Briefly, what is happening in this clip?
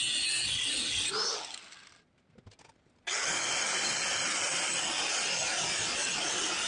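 Handheld angle grinder cutting and grinding the threaded steel legs of U-bolts held in a vise.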